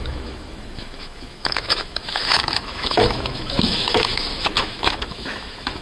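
Sheets of paper rustling and being shuffled on a desk close to a microphone: a string of short, crisp crackles and taps, with a low bump near the end.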